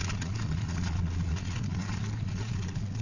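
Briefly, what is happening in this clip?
Clear plastic parts bag crinkling and rustling under a hand in short, irregular bursts, over a steady low hum.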